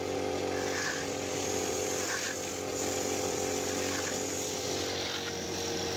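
A motor running steadily, a constant drone that neither rises nor falls.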